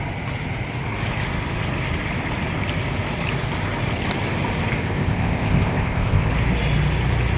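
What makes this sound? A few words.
draining water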